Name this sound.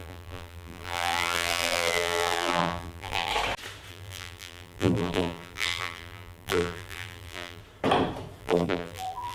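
power drill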